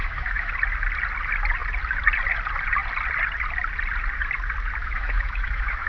Vyžuonos, Lithuania, flooded river hydrophone
hydro in the flooded river